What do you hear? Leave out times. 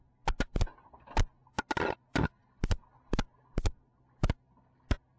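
Irregular clusters of sharp, loud knocks and clicks, over a faint steady low hum.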